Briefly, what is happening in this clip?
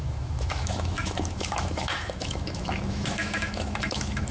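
Siberian huskies eating raw ground meat from metal dog bowls: wet chewing and mouthing of the food, with frequent short clicks against the bowl, over a steady low hum.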